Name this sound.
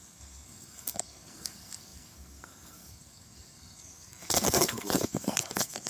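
rustling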